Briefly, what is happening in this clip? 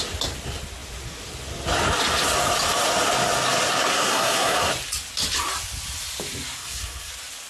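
Noodles and vegetables sizzling in a wok over a gas wok burner, with a metal spatula scraping and clacking against the wok many times.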